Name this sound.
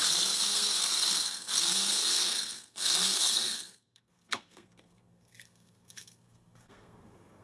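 blender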